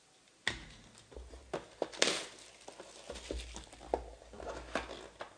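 Plastic shrink wrap being torn and crinkled off a cardboard trading-card box, with clicks and taps as the box is handled and opened. It starts about half a second in with a sharp knock, with a louder crackling tear about two seconds in.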